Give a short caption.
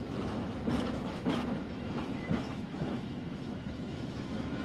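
Railway train rolling along the track.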